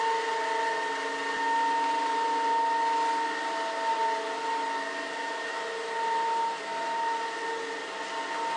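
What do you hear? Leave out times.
A micro-hydro set, a single-jet vertical-axis Pelton turbine directly coupled to a permanent-magnet synchronous generator, running steadily on its test run: a constant whine with several fixed pitches over a rushing hiss.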